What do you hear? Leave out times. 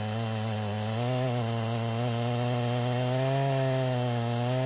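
Large Husqvarna two-stroke chainsaw idling.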